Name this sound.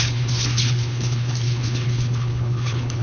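plastic handling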